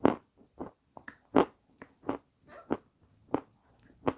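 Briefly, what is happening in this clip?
A person chewing a mouthful of pastry close to the microphone, with her mouth closed.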